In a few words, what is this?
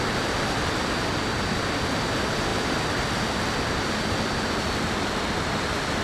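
RC airplane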